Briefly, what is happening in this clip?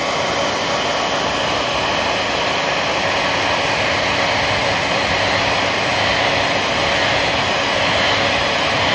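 Handheld hair dryer blowing steadily on wet hair, a continuous rush of air whose tone shifts a couple of times as the dryer is moved around the head.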